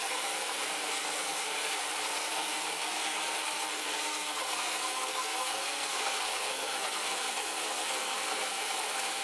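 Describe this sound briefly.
A Nutribullet and a Ninja Professional 1000-watt countertop blender running together at full speed, blending fruit, kale, frozen blueberries and flaxseed in liquid. The whir is steady.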